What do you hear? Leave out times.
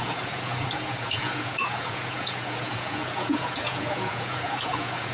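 Sparse, soft clicks and ticks of people eating with their hands, fingers picking at fried fish and greens on plates.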